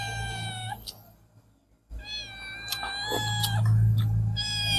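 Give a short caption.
Domestic cat meowing: two long drawn-out meows.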